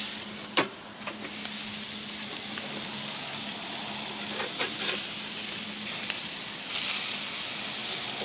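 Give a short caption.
Burgers frying: a steady sizzle, with a few sharp clicks scattered through it.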